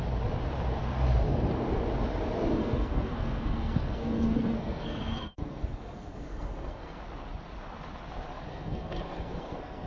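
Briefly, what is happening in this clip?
Wind rushing over the microphone of a camera on a moving bicycle, with a low rumble underneath.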